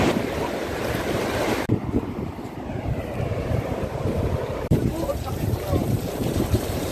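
Wind buffeting the microphone over the wash of surf on a sandy beach, with faint distant voices. The noise changes abruptly about two seconds and five seconds in.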